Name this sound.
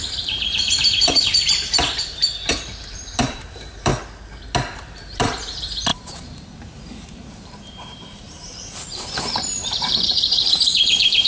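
adze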